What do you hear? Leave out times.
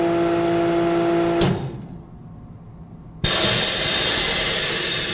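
MVS 45X chamber vacuum sealer running a cycle.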